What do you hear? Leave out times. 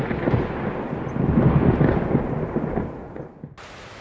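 Heavy rain pouring onto a waterlogged street.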